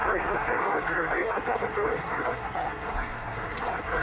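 A distant amateur station's voice received on 2-metre single sideband through the Elecraft K3 transceiver: thin, narrow-band speech over a steady hiss of band noise, coming in by sporadic-E (E-skip) propagation.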